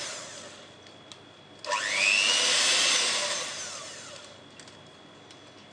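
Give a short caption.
Electric hand mixer beating cake batter in a stainless steel bowl.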